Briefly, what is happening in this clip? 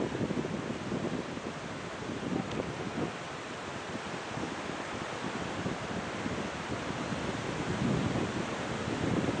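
Sea surf washing onto a sandy beach, a steady rush, with irregular gusts of wind buffeting the microphone.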